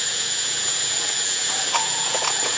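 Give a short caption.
Forest ambience of insects droning steadily on one high tone, over an even hiss.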